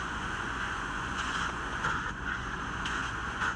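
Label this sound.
fire hose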